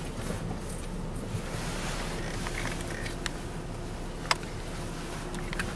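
Steady low hum of a car idling, heard from inside the cabin. Several small clicks, with one sharp click about four and a half seconds in.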